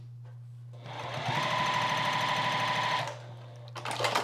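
Juki TL2010Q straight-stitch sewing machine stitching through fabric: it speeds up about a second in, runs steadily for about two seconds, then stops. A few light clicks follow near the end.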